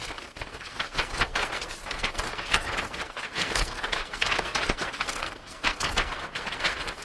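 Irregular rustling and clicking handling noise, a busy run of small crackles and taps with a few sharper clicks throughout.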